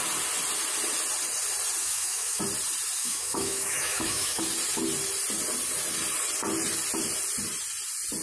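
Tamarind water sizzling in a hot pan of fried onion, tomato and curry powder. A wooden spatula stirs and scrapes the pan, with soft knocks about once or twice a second from roughly two and a half seconds in.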